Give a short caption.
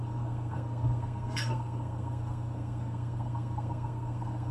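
Steady electrical hum and hiss from a webcam microphone.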